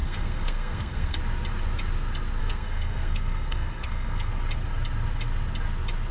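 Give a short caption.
Steady low engine and road rumble inside the cab of a large vehicle driving at low speed.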